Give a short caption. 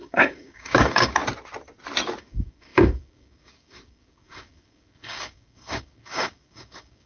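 Worn 2008 Jeep Compass wheel bearing turned by hand, giving irregular crunchy clicks and scrapes.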